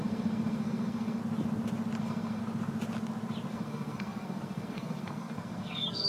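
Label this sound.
bird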